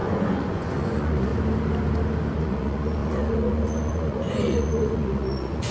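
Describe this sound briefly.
Transit bus interior on the move.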